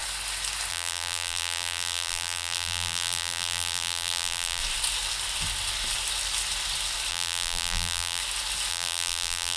Bacon cooking in a cast-iron pan
Bacon sizzling on a stove. Minimal pops and splatters, mostly a low, constant sizzle. 60Hz band was cut due to fridge noise next to the pan. Recorded on a Tascam DR-40X and edited in Audition.
bacon, cook, cooking, food, fry, frying, kitchen, pan, sizzle, sizzling, stove